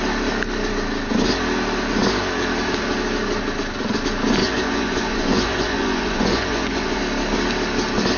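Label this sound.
dirt bike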